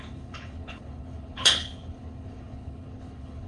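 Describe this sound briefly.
Scattered metal clicks and knocks, about seven in all, as a bolt and washers are fitted and tightened through a car's front crash bar, over a steady low hum.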